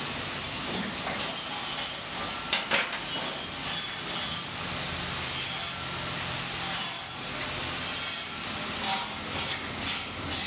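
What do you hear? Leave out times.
Twisted steel bar scraping and clinking against a bench vise and its bending form as it is curled by hand.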